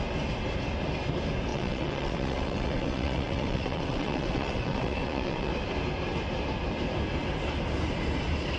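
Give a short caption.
Wagons of a long freight train rolling past at speed, a steady rumble of steel wheels on the rails.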